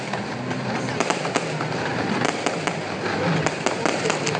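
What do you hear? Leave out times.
Aerial fireworks bursting overhead in an irregular string of sharp cracks and bangs, several coming in quick clusters, over a steady background murmur of voices.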